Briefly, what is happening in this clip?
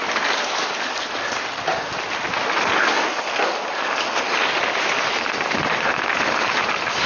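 Mountain bike tyres rolling fast over a dry, leaf-strewn dirt trail: a steady crackling rustle of dry leaves and dirt, with many scattered small clicks.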